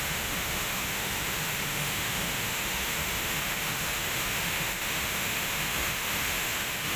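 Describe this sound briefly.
Steady rushing of a waterfall pouring into a rocky river pool.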